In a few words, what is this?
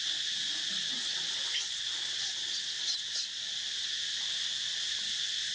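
insects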